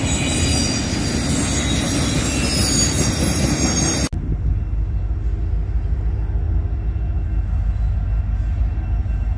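Freight train of autorack cars rolling past close by, wheels squealing high and clattering over the rails. About four seconds in, a sudden cut to a low, steady rumble of distant Union Pacific diesel locomotives approaching.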